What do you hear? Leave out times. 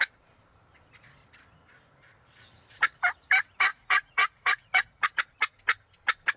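Turkey yelping.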